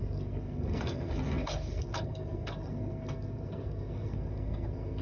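Inside the cab of a moving articulated lorry: a steady low engine and road drone, with a few scattered clicks and rattles.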